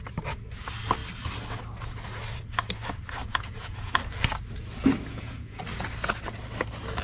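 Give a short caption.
Plastic engine cover being worked loose and pulled off by hand.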